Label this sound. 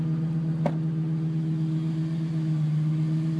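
car engine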